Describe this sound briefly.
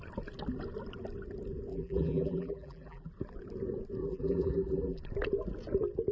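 Underwater sound picked up by the camera: a steady rushing, gurgling rumble of moving water, with scattered faint clicks.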